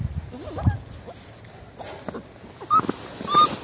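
Six-week-old Central Asian Shepherd puppies whimpering while they suckle from their mother, with short high squeaks that grow more frequent and louder in the second half.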